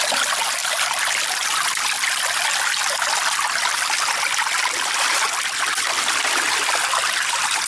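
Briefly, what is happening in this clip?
Shallow water flowing and trickling steadily in a running current.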